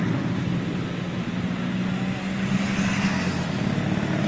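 Motorcycle engines running steadily, with a column of motorcycles approaching along the road; the sound grows a little louder near the end.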